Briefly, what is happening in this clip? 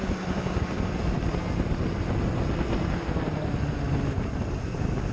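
Onboard sound of a cadet kart's IAME 60cc two-stroke engine at racing speed, its pitch climbing along the straights and falling off for the corners.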